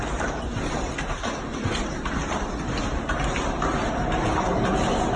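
Soft, irregular footsteps and light ticks of a person and a small dog walking on a carpeted floor. About halfway through, a faint steady tone comes in behind them.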